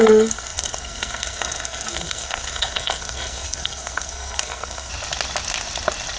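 Chicken pieces deep-frying in hot oil in a wok: a steady sizzle with scattered pops and spatters. A short vocal sound comes near the start.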